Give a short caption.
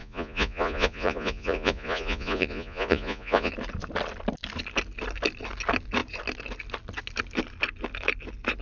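Close-miked chewing of a mouthful of burger dipped in cheese sauce: quick, wet crunches and smacks.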